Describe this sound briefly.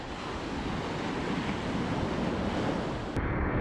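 Sea water sloshing and splashing around a camera held at the surface. After a sudden change, small surf breaks on the beach with wind buffeting the microphone.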